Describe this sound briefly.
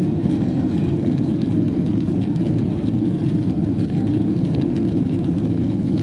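Steady cabin noise inside a Boeing 777 airliner in flight: an even, deep rumble of the engines and the air rushing past the fuselage.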